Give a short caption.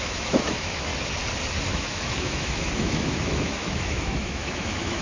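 Open-air water park ambience: a steady rushing hiss like splashing water, with wind rumbling on the microphone.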